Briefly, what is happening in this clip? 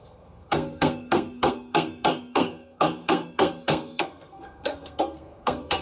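Small hammer driving a flathead screwdriver into a knockout in the bottom of a metal breaker box: two taps.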